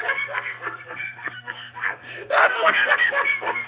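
Men laughing hard, a run of snickering and chuckling that swells again about two and a half seconds in.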